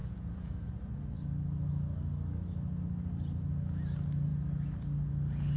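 A steady low motor hum with a fast even pulse, with light rustling of nylon tent fabric being handled.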